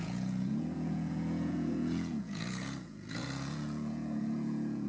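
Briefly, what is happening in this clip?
Suzuki Samurai off-road 4x4's engine revving and labouring as it crawls over rough ground, its pitch rising and falling with the throttle.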